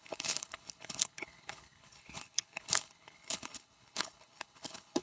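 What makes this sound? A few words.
footsteps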